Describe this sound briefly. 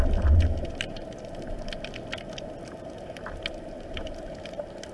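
Underwater noise heard through a camera housing mounted on a speargun: low rumbling water rush and bumps as the diver swims, with scattered clicks and knocks.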